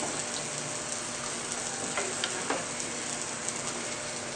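Chicken frying in a nonstick skillet: a steady sizzling hiss, with a few light clicks.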